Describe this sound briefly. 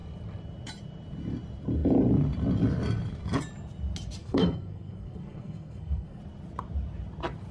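Handling sounds of cutting pie dough around an upturned ceramic bowl with a knife and working it with a wooden rolling pin: scattered sharp knocks and clinks on the worktop.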